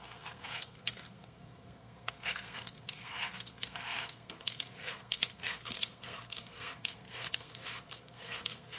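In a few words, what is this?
peeler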